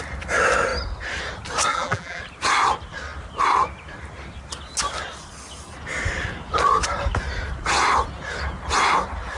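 A man breathing hard in loud, hoarse gasps roughly once a second, with a few sharp clicks in between: heavy panting from exertion at the end of a 30-minute burpee workout.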